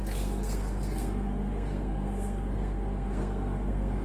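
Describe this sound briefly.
A steady low hum and hiss, with scattered faint cracks and clicks as crisp pani puri shells are broken open with the fingers and eaten.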